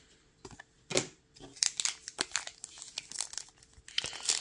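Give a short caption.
Foil booster-pack wrapper of a Lorcana trading card game being crinkled and torn open by hand.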